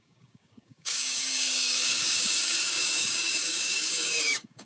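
Cordless drill driving a screw into a timber beam in one run of about three and a half seconds. Its pitch dips just before it stops suddenly, followed by a single click.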